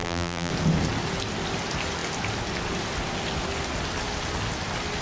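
Steady hiss of heavy rainfall.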